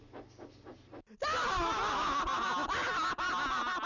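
Steam-engine chuffing at about four puffs a second cuts off abruptly just over a second in. A loud, sustained outburst of several high, wavering voices follows.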